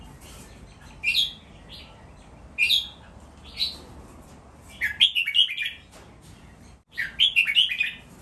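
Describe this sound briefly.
Red-whiskered bulbul singing.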